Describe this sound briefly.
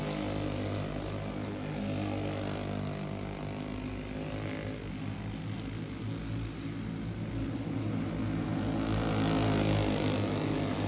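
A pack of racing karts lapping, their engines running together.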